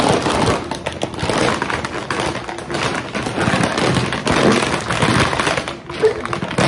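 Plastic snack bag of holiday tortilla chips crinkling loudly as it is handled and pulled at the top to open it, with a brief lull about five and a half seconds in.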